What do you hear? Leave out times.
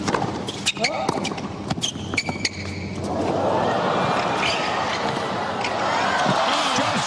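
Tennis ball struck by rackets and bouncing on a hard court during a rally.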